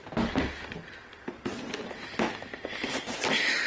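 Black cardboard gift box being handled: a few sharp knocks and taps, about half a second in and again around two and a half seconds, then a brief scraping rustle near the end.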